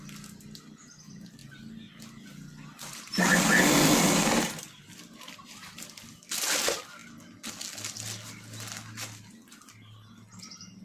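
Sewing machine stitching in a run of about a second and a half, then a brief spurt a few seconds later.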